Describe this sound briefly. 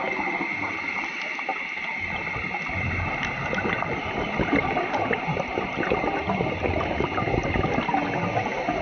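Underwater sound picked up through a dive camera's waterproof housing: a steady watery hiss full of fine crackling clicks, with a faint steady high tone underneath.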